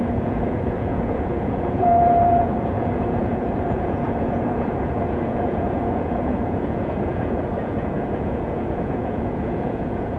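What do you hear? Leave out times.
Diesel train running with a steady engine drone and rumble.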